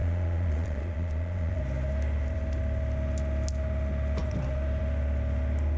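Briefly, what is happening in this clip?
Mini excavator's diesel engine running steadily under load while the bucket digs, with a steady higher tone over the engine hum. Short clicks and scrapes come through as the bucket cuts into the soil and stones.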